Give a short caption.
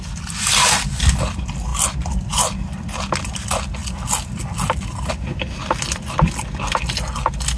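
Crunching and chewing of Cool Ranch Doritos tortilla chips.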